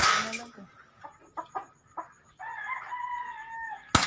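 A rooster crows once, a held call of about a second and a half in the second half. A loud sharp crack comes just after the start and another just before the end, with a few faint clicks in between.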